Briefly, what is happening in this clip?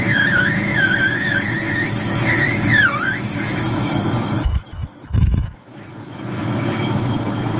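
Metal lathe cutting away a portal-axle stub axle flange.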